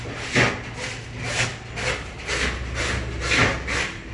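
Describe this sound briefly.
DTG printer running its head-cleaning cycle: a string of irregular scraping and clicking strokes over a steady low hum.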